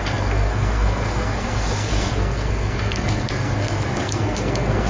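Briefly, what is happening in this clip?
A pan of pork adobo simmering, with a steady low rumble under small bubbling pops and the clinks of a utensil against the pan.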